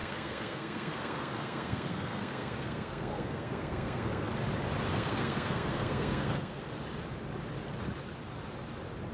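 Steady wind and rushing water noise on a moving ferry's deck, with wind buffeting the microphone. It builds slightly, then drops off abruptly about six and a half seconds in.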